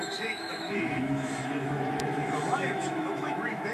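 Indistinct voices talking over a steady background of television broadcast sound.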